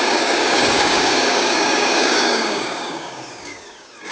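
Vitamix blender running, churning a thick mix of frozen acai, frozen banana and almond milk. It is switched off about two and a half seconds in, and the motor winds down with a falling whine. Near the end comes a knock as the lid is pulled off the jar.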